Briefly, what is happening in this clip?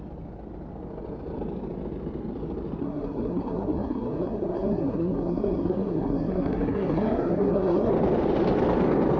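BR Standard Class 8P No. 71000 Duke of Gloucester, a three-cylinder steam locomotive, working hard up a long gradient with a train of coaches.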